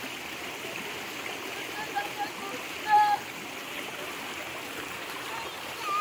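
Shallow rocky stream running steadily, a constant rush of water. A few brief voices call out over it about two seconds in, with one louder call about three seconds in.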